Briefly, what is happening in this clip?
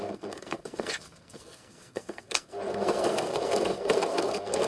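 Domestic sewing machine stitching through a fabric placket.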